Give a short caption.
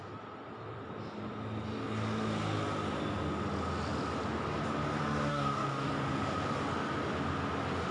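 Road traffic.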